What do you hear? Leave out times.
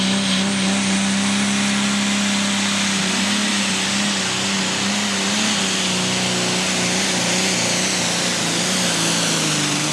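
Limited Pro Stock pulling tractor's turbocharged diesel engine at full power, dragging the weight sled.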